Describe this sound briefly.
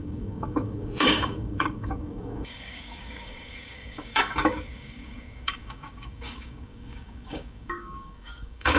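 Painted pressed-steel toy parts being handled and set down on a wooden workbench: scattered sharp metallic clicks and knocks.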